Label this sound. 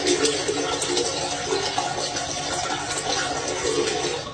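toilet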